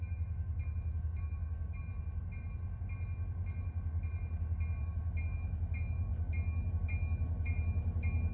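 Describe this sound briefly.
Indiana Harbor Belt diesel locomotives rumbling past with a bell ringing in quick, regular strokes. Both swell as the engines draw level.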